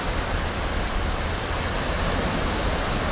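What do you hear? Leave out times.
Wind buffeting the microphone: a steady, loud rush with a heavy, fluttering low rumble.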